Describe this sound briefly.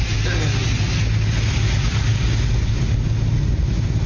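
A car driving: steady, loud engine and road noise.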